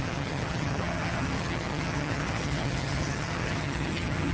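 Steady street traffic noise on a rain-wet road: a low rumble with a hiss of tyres over it.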